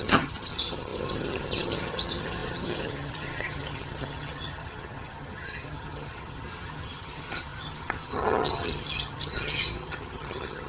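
A small bird calling a quick series of about six short, falling high chirps over outdoor background noise, with a few more scattered chirps later. A low steady hum sits underneath at first.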